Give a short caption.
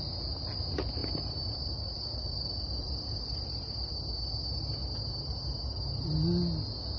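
Steady, shrill insect chorus at two high pitches, going on without a break. Faint voices murmur briefly a few times.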